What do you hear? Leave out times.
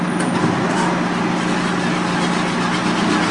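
Wire whisk beating a sauce in a small cast-iron pan, with a few faint clinks of the wires against the pan, over a steady kitchen hum and hiss.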